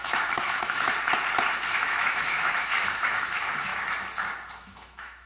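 Audience applauding, a dense patter of clapping that dies away about four to five seconds in, with one last clap near the end.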